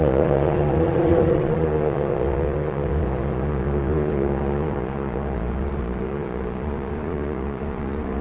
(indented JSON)
{
  "title": "Lithuania, Atkociskes, a plane and soundscape",
  "date": "2012-10-24 14:15:00",
  "description": "small plane entering autumnal soundscape",
  "latitude": "55.52",
  "longitude": "25.57",
  "altitude": "110",
  "timezone": "Europe/Vilnius"
}